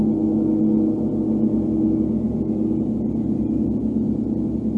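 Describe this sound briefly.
Large hanging gongs played in a sound bath, giving a continuous wash of overlapping low, sustained tones.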